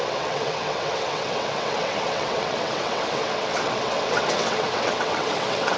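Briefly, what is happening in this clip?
Cabin noise on the upper deck of a moving Volvo Olympian double-decker bus: a steady engine and road drone.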